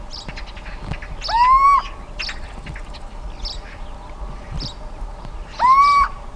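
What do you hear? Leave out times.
Little owl (Athene noctua) giving its advertising call.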